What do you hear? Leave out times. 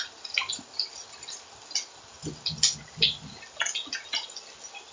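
Beef rib meat sizzling on a hot iron griddle plate: a steady hiss with irregular crackles and pops of spitting fat.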